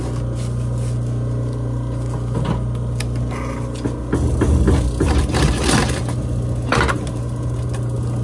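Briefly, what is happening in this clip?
Industrial sewing machine stitching a jacket lining in several short runs, its motor humming steadily in between.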